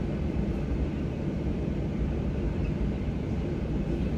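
Steady low rumble of a Boeing 737-800's CFM56 jet engines at ground idle, heard from inside the passenger cabin.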